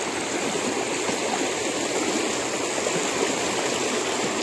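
Fast, shallow river current rushing over a stony bed and a line of piled rocks, a steady, loud rush of water.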